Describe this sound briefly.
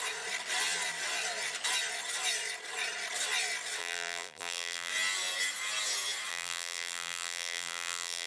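Angle grinder with an abrasive disc grinding a leaf-spring steel billhook blade: a steady grinding hiss with a faint whine.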